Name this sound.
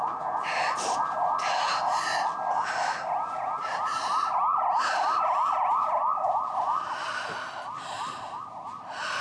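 breathing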